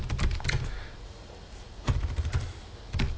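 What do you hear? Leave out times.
Typing on a computer keyboard: irregular, quick keystroke clicks with short pauses between bursts of words.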